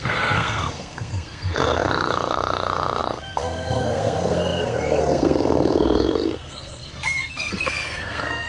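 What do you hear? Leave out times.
Rooster crowing.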